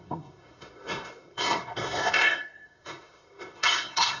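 Fired bricks and a steel plate being handled on a cob bench: scraping, a clattering clink with a brief metallic ring about two seconds in, and two sharp knocks near the end.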